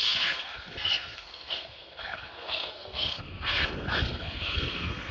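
Hobao Hyper RC buggy driving over grass and dirt, its motor rising and falling with short bursts of throttle.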